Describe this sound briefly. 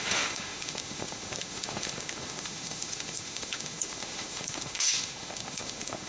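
Wood fire crackling in a mesh-sided fire grate, with sharp irregular pops throughout.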